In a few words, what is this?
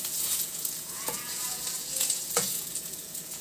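frying food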